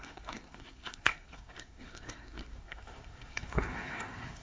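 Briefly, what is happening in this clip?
Close-miked chewing of Domino's pizza, with crunchy bites of crust and many small mouth clicks and crackles.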